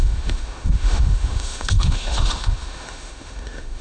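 Wind buffeting the microphone in uneven low gusts, with a few faint clicks and rustles of the angler handling his rod and reel.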